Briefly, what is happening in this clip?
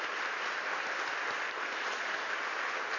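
A congregation applauding: many people clapping steadily together.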